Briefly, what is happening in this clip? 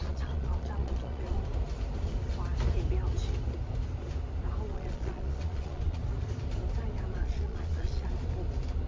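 A bus's engine and road noise, a steady low rumble heard from inside the passenger cabin, under a woman talking.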